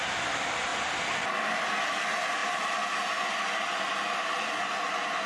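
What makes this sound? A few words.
steam locomotive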